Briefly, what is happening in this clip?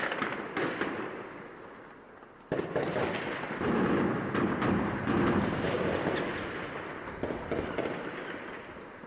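Heavy gunfire in a battle.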